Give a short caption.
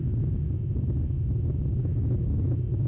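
Loud, steady low rumble with no distinct events or tones.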